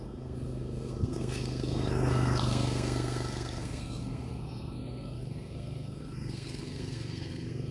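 Komatsu G260 brush-cutter two-stroke engine running steadily under load, driving a 90 mm push-type irrigation pump; a continuous buzzing drone that grows louder near the end.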